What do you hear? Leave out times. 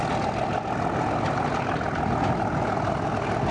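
Class 37 diesel locomotive working hard as it hauls a train of coaches away, a loud, steady engine note.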